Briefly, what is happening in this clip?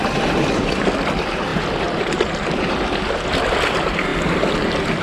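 Steady wind noise with small waves lapping, an even rushing hiss with no distinct events.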